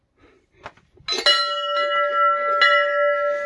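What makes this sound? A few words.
bell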